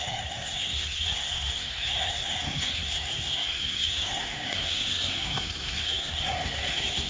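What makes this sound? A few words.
frog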